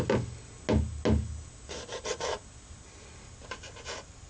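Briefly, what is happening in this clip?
Paintbrush dabbing and tapping on a stretched canvas.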